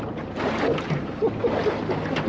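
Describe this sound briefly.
Outboard motor running steadily in gear, with wind on the microphone and scattered clicks and knocks on the boat.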